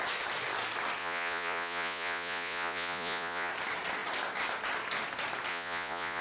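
An audience applauding steadily as a student performer is called up to the piano.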